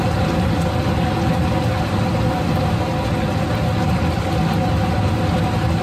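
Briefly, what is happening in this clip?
Pan of chicken livers, gizzards and hearts sizzling steadily as balsamic vinegar is drizzled in, with a steady hum underneath.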